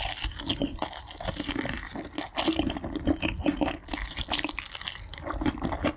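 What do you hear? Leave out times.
Close-up eating of sauce-glazed crispy fried chicken drumsticks: crunching bites through the battered coating, with moist chewing in between.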